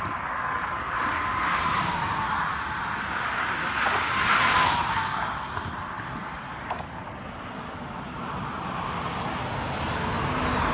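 Highway traffic passing close by: tyre and engine noise from cars and trucks swelling and fading as vehicles go past, loudest about four and a half seconds in, with a falling whine as each one passes.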